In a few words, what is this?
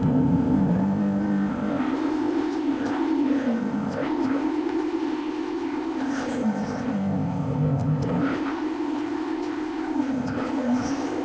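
race car engine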